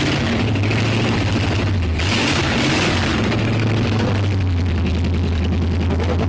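A freshly rebuilt flathead V8 running on a bench test stand just after its first start. It is blipped a couple of times at first, then settles into a steady idle from about halfway through.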